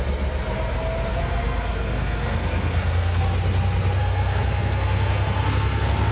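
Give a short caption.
V/Line N class diesel-electric locomotive pulling away under power and passing close by, its engine drone swelling while a whine rises steadily in pitch as it gathers speed. The carriages follow, rolling past on the rails.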